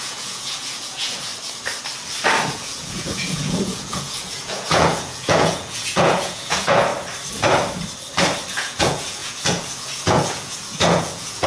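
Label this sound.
knife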